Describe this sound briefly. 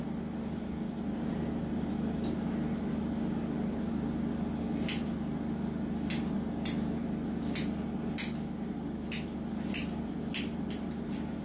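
Grooming scissors snipping the hair on a Yorkshire terrier's face: short, sharp snips in irregular clusters.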